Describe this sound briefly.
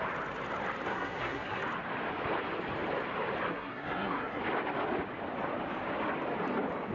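Jet noise from a BAE Hawk T1's Adour turbofan as the display jet flies past: a steady, loud rushing drone with no sharp rise or fall.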